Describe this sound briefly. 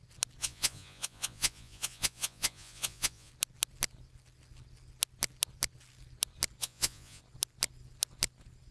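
Computer mouse clicking: irregular runs of short, sharp clicks, some in quick pairs, over a faint steady low hum.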